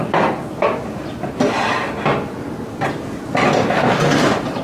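Metal clatter of a Cuisinart air-fryer toaster oven's wire basket and rack being pulled out through the open door: a series of sharp clanks and scrapes, the loudest under half a second in, with a longer rattling stretch in the second half.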